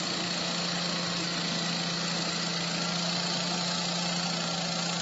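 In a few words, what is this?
tractor engine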